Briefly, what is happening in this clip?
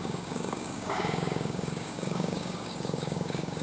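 Tabby-and-white domestic cat purring contentedly while being stroked.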